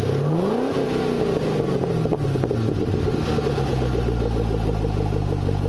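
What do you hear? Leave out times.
Supercharged LS3 6.2-litre V8 idling through a custom stainless steel dual exhaust and being revved repeatedly in place. Four revs climb high and fall back to idle, with a few smaller blips between them.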